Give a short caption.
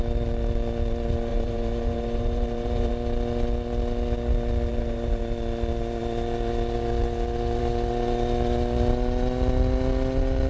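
Motorcycle engine running while riding, with wind noise on the microphone.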